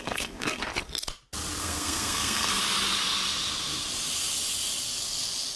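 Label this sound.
soda fizz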